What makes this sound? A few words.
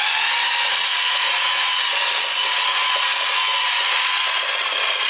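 electric motor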